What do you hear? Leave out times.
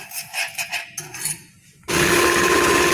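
A spoon scraping and stirring sugar around a pan as it is browned to caramel, in quick rhythmic gritty strokes.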